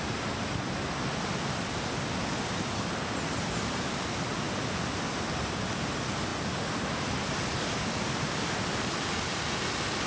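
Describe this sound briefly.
Whitewater creek rushing over boulders in a cascade, a steady hiss of water.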